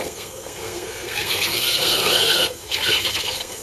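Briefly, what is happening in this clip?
Electric motors and gear drives of RC crawler trucks whining as they climb over rocks and roots, the pitch rising and falling with the throttle, with a few knocks of tyres and chassis on rock.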